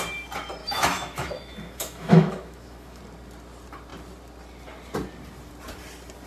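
Several knocks and clatters of things being handled at a kitchen counter, the loudest a single knock about two and a half seconds in; the rest is low room sound.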